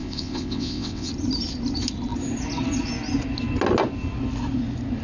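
Old rubber boost hose squeaking and creaking as it is twisted and worked off its pipe, stuck on with gunk. There are two sharp knocks close together about four seconds in.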